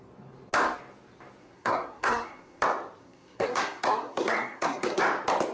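A slow clap by a small group of men: single hand claps about a second apart, each with a short echo, speeding up into quicker clapping over the last couple of seconds.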